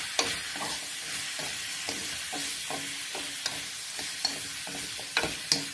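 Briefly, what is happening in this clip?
Sliced squash sizzling as it stir-fries in a metal wok, with chopsticks clicking against the pan as it is turned.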